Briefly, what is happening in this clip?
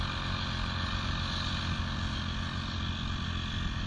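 Small petrol engine of a backpack power sprayer running steadily while spraying, its note growing fainter as the sprayer is carried away.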